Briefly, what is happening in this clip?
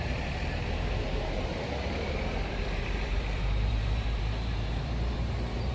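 Road traffic on a busy city street.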